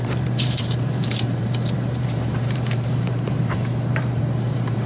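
Pencil scratching on drawing paper in short, faint strokes as eyes are sketched, over a low steady hum.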